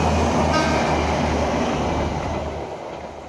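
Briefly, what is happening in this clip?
Diesel railcar train approaching along the track and drawing close.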